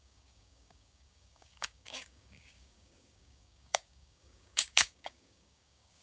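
Marushin M10 Military & Police gas revolver's action clicking as it is handled and aimed: a couple of soft clicks, then a single sharp click about three and a half seconds in, then two loud snaps a fifth of a second apart about four and a half seconds in.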